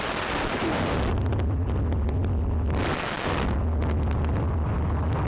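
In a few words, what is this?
drag car engine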